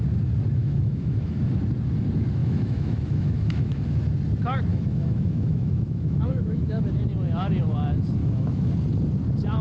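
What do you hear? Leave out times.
A vehicle's engine running as it drives.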